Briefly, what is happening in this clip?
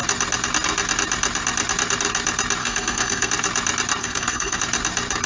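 Spring-wound Emdeko 115-A-FT mechanical fire alarm bell running down.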